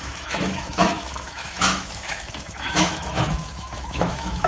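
Wooden spatula levering a rohu fish head upright in a pot of thick simmering moong dal: a handful of irregular wet squelches and slaps, with the spatula scraping against the pot.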